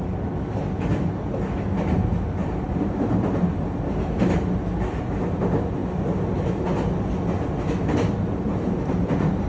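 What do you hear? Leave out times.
Meitetsu electric commuter train heard from inside the carriage while running: a steady low rumble of wheels on rail, with scattered sharp clicks from the track.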